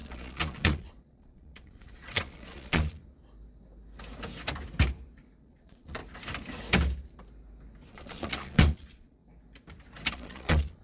Sound effects > Objects / House appliances
Refrigerator drawers sliding open and closed.